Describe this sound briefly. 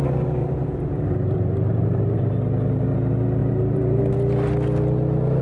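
Yamaha MT-07's 689 cc parallel-twin engine running under way, heard from the bike with no wind noise.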